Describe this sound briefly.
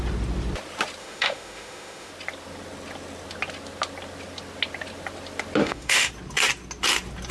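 Disposable pepper grinder being twisted.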